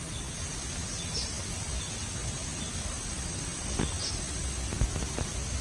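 Outdoor ambience of insects droning on one steady high note, with a few short faint chirps and a couple of soft clicks about three and a half and four and a half seconds in.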